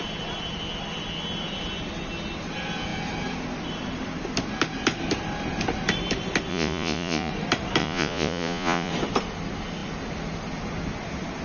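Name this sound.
spanner tapping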